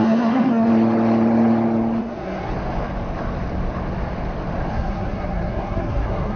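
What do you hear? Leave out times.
Sea-Doo GTX 155 jet ski's four-stroke engine running at speed with a steady tone.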